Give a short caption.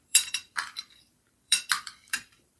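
Metal spoon and fork clinking and scraping against a plate while eating.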